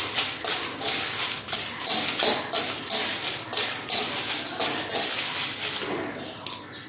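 A spatula scraping and tapping against a metal kadai, stirring dry red chillies as they roast, with the rustle of the chillies. The strokes come about twice a second and stop about six and a half seconds in.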